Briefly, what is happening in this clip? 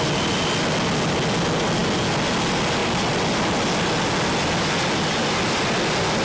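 F/A-18 jet engines running on a carrier flight deck.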